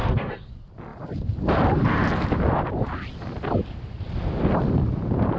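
Wind rushing over the helmet-mounted camera's microphone of a BASE jumper flying under an open parachute. It swells and fades in gusts: loud at first, dropping about half a second in, then rising twice more.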